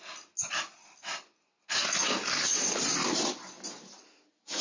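Bulldog in excited play, making dog noises in several noisy bursts, the longest from about two to four seconds in, while it digs at and tosses rustling bedding.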